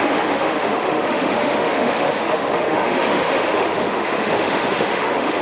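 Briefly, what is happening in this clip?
Freight cars rolling steadily past at close range. Covered hoppers, flatcars and tank cars go by, and their steel wheels keep up a continuous running noise on the rails.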